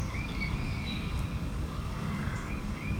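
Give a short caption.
Small birds chirping and singing in the background over a low, steady rumble of outdoor noise.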